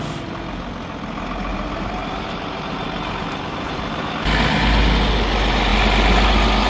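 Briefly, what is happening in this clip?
Vehicle engines heard across several edits: a snowmobile running.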